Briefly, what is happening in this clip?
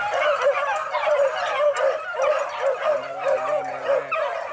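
Four-month-old hound puppies baying and yipping on a rabbit chase: several voices in a fast, overlapping chorus of short cries that never lets up.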